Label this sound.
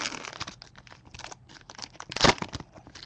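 plastic wrapper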